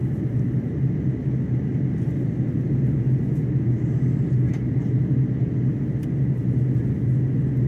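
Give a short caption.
Steady cabin drone inside an Airbus A330-900neo airliner descending toward landing: engine and airflow noise heard as a low hum over a broad rumble, with a faint steady high whine.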